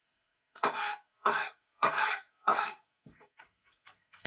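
Kitchen knife cutting garlic on a cutting board: four strong strokes about half a second apart, followed by a few lighter taps and clicks near the end.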